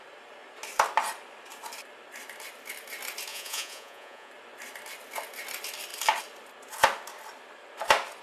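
Chef's knife dicing a red bell pepper on a hard cutting surface: irregular sharp knife strikes against the board, with softer scraping and rustling of the pieces between, busiest in the middle.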